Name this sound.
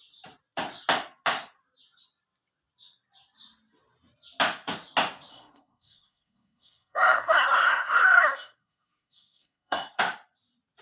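rooster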